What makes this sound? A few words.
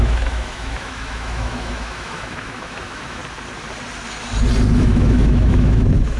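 bus engine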